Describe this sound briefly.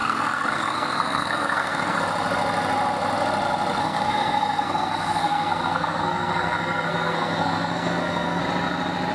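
Heavy diesel tank trucks passing slowly at close range, their engines running steadily, with a steady high whine above the engine sound.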